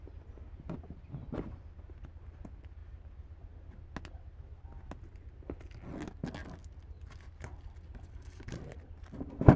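Clear plastic shrink-wrap being torn and peeled off a smartphone box, with scattered crinkles and crackles. One louder sharp snap comes near the end.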